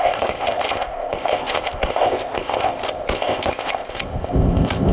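Shotguns firing a rapid, ragged volley at flying ducks: more than a dozen sharp reports in about four seconds, too many for one gun, so several hunters are shooting at once.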